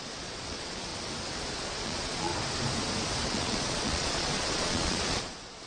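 Steady hiss of background noise picked up by an open video-call microphone, cutting off abruptly about five and a half seconds in.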